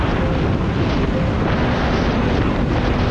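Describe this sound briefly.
Steady wind noise buffeting the action camera's microphone on a motorcycle riding at road speed, with the motorcycle's engine running underneath.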